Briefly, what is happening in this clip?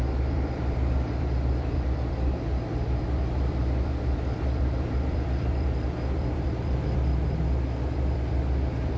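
A towing tug's diesel engine running steadily, heard on deck as an even low drone with no change in speed.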